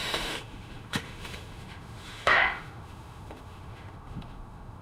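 Cordless impact driver running as it backs a bolt out of the wooden base board, stopping about half a second in. A single click follows, then about two and a half seconds in a short, loud clatter of metal as the loosened bolt is worked out beside the aluminium wire channel.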